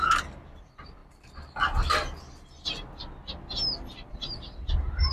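Small caged finches chirping in short, high calls, several as quick rising and falling notes. A couple of knocks and rattles from the cage dishes being handled come through, the loudest about two seconds in.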